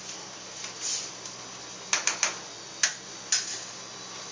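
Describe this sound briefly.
Scattered sharp clinks and knocks of utensils and dishes being handled at a stove.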